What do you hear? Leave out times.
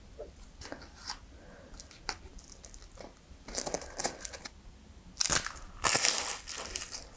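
Crisp, flaky pastry being bitten and chewed: crackly crunching that comes in louder clusters a few times, with quieter chewing in between.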